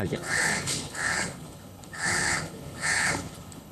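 A bird calling outdoors: four short calls, the last two louder.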